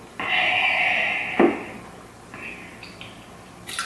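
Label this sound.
slurping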